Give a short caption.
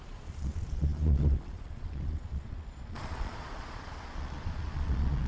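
Outdoor city-street ambience.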